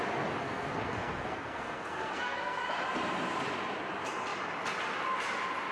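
Steady, loud ambience of an ice hockey game in a large indoor rink: play on the ice with skates and sticks. A voice calls out, held, about two and a half seconds in, and a few sharp clacks of sticks or puck come near the end.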